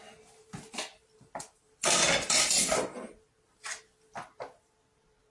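Kitchen handling sounds: a few short knocks and clinks, with a louder clatter about two seconds in that lasts about a second, over a faint steady hum.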